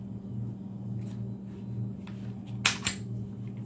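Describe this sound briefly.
Scattered sharp metallic clicks and light rattles from pistol parts being handled and reassembled.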